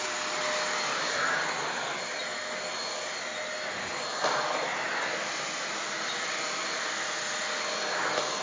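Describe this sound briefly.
Corded stick vacuum cleaner running steadily, its motor whine holding one pitch, with a few brief knocks along the way.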